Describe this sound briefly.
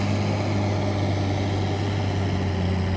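John Deere 7800 tractor's six-cylinder diesel engine running steadily under load as it pulls a tined cultivator through heavy soil.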